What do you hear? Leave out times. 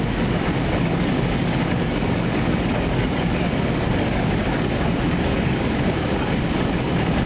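Passenger airliner cabin noise in flight: the engines and the airflow past the fuselage make a steady, even, deep rush.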